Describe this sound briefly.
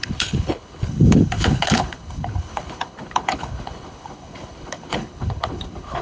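Hard plastic clicks and knocks as a tool is seated in a machined HDPE scabbard clamped to a UTV roll bar and a threaded locking knob is turned.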